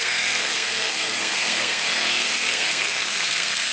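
Handheld power tool running flat out and steadily, working a stuck, over-tightened bolt loose; it stops right at the end.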